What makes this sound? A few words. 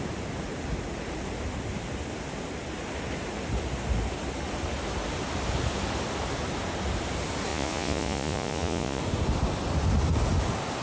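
ocean surf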